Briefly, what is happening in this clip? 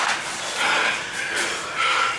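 Fighters breathing hard during sparring.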